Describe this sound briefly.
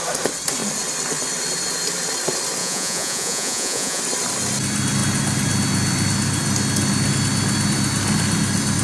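Motor and gear train of a large Meccano crawler tractor model running with a steady whirr and whine, with a few sharp clicks as the control levers are moved.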